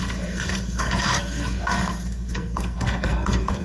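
Plastic spoon stirring peas in an aluminium pot, scraping along the pot with a few sharp knocks against its side, the clearest about two, two and three-quarter and three and a half seconds in.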